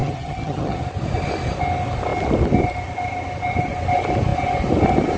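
JR Hokkaido KiHa 54 diesel railcar pulling into the station, its engine and wheels rumbling as it approaches, with a steady high tone running throughout. Wind buffets the microphone.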